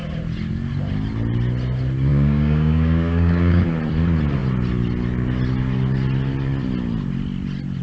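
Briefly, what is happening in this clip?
A motor engine running with a low hum that climbs in pitch, dips and climbs again.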